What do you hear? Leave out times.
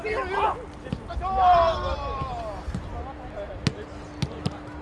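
Footballs being struck in quick one-touch passes on grass, a string of short sharp thuds, with players shouting and calling out in between.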